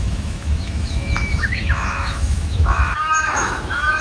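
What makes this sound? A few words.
bird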